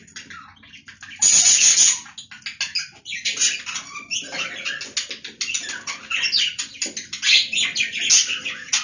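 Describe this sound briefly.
Caged budgerigars chattering: a continuous stream of short chirps, clicks and warbling squawks.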